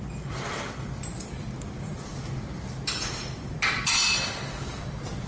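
Jacket fabric rustling and swishing as it is pulled off and handled, with a sharp loud swish about four seconds in as it is lifted and shaken out, over a low steady hum.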